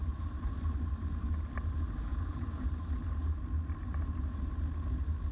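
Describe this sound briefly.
Microlight trike's engine and pusher propeller running steadily as the aircraft rolls along the runway: a constant deep drone with a thin, steady higher whine and no change in speed.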